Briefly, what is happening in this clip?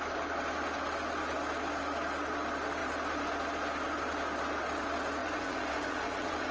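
Skid steer's engine running steadily at a constant speed.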